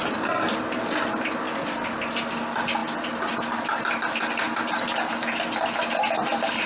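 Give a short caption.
Wire whisk beating eggs in a stainless steel bowl: rapid clinking and wet sloshing strokes.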